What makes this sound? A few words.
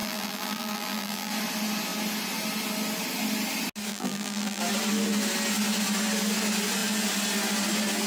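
motor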